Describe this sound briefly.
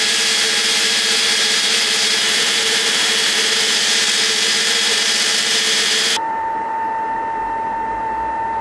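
Electric shop machines working a steel knife handle in several cuts.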